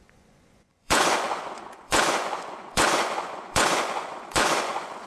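Five shots from a Sig Sauer P320 9mm pistol fired at a steady, unhurried pace, the first about a second in and the rest under a second apart, each shot trailing off in a long echo before the next.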